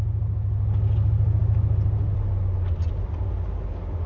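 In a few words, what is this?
pickup truck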